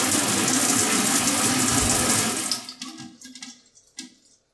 Sound effects > Objects / House appliances
Shower Turning On / Off
Turning my shower on and off. Recorded on Zoom H6 and Rode Audio Technica Shotgun Mic. I attempted to fix the background noise using Adobe Audition, which is why it sounds like its missing some frequencies.
Water, Bath, Dripping, Tap, drain, Bathroom, Shower